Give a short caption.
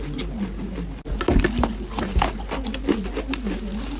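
Close-miked eating of a lump of reddish-brown clay: crunchy bites and chewing with many small crackles.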